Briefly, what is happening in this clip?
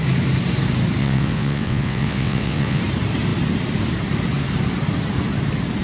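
Steady background hum of road traffic.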